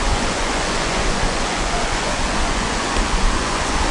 Mountain river, Piatra Craiului Park, Romania
Just walking past the mountain river.